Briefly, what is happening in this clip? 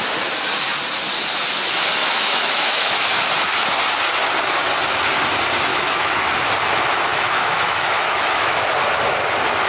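McDonnell Douglas MD-11 tri-jet airliner's engines running loud on the landing rollout just after touchdown.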